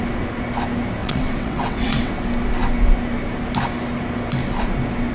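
A handful of faint, sharp computer mouse clicks, irregularly spaced, over a faint steady hum.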